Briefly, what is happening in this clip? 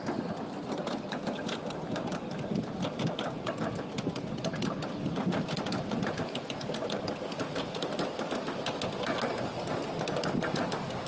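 Ride-on miniature live-steam train running along its track, with a steady, fast rhythmic clatter from the locomotive and riding cars on the rails.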